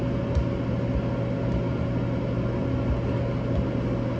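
Steady low machine hum, with a few faint light clicks and scrapes of a spoon spreading sauce over pizza dough.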